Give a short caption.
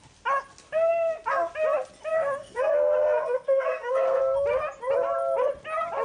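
A pack of beagles baying on a rabbit's trail, several voices overlapping almost without a break.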